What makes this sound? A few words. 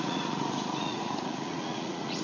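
outdoor ambience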